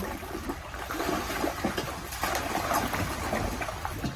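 Water trickling and splashing, with many small irregular splashes and drips.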